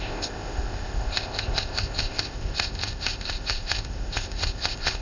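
Airsoft MP5 electric gun firing a string of rapid, sharp shots, about six a second, starting about one and a half seconds in, with a brief pause partway through. The shots are faint.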